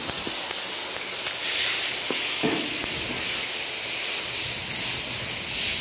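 Steady background hiss with a few faint clicks near the middle.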